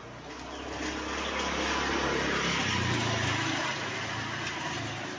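A motor vehicle's engine passing by, growing louder to a peak about two and a half seconds in and then fading.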